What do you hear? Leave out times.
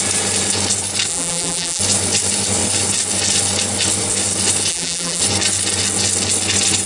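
Automatic pipe welding machine's arc sizzling steadily as the torch lays a continuous weld bead around a turning steel pipe, over a steady low hum.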